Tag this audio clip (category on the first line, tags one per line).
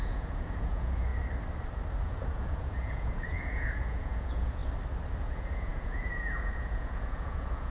Soundscapes > Nature
natural-soundscape
phenological-recording